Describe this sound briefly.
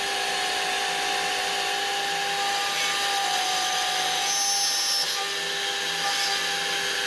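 Water-cooled brushless CNC router spindle running while its bit carves a wood slab: a steady whine over the noise of the cutting, with a few brief changes in tone.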